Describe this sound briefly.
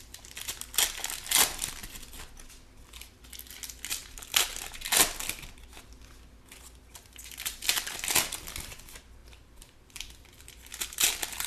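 Hands crinkling and tearing open shiny plastic wrappers of Panini Chronicles baseball card packs and box, in irregular bursts of crackling with sharper tearing rips.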